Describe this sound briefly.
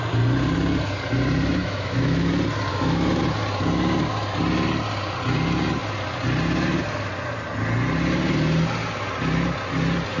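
Warrior armoured vehicle's engine being thrashed.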